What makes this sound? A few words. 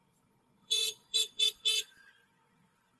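vehicle horn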